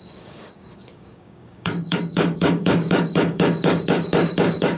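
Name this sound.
hammer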